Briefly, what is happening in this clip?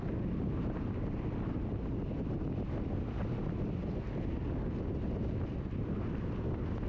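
Steady low rumble of road and wind noise from a moving car, even throughout with no changes.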